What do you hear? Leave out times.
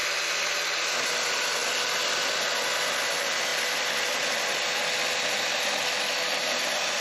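Husqvarna Power Axe 350i battery chainsaw starting up and running at full speed, cutting through a wild cherry log.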